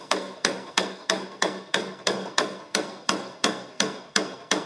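Paintless dent repair knock-down: a white tap-down punch held against a car body panel is struck in a steady run of light, sharp taps, about three a second, knocking down the raised metal left around a dent.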